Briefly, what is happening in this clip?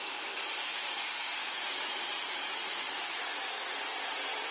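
Dyson Supersonic hair dryer blowing, a loud steady rush of air with most of its energy high in pitch.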